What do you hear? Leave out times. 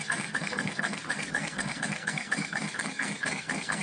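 Glass model steam engine running at speed.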